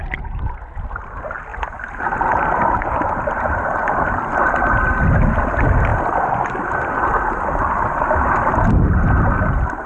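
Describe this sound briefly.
Muffled water sloshing and rumbling picked up by an action camera in a waterproof housing as a snorkeler swims underwater.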